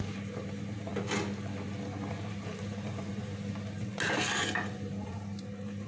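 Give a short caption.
A steel ladle stirring boiling spiced water in a pressure cooker, scraping and clinking against the pot in a few short bursts.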